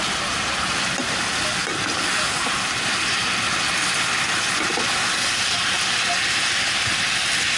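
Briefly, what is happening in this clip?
Stir-fry of sea snail and vegetables sizzling steadily in a frying pan, with occasional clicks of a wooden spatula against the pan.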